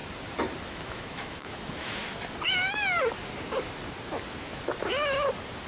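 Kittens play-fighting on carpet: a kitten gives two meows, the first about two and a half seconds in and a shorter one near the end, each rising and then falling in pitch, with faint light clicks and scuffles between them.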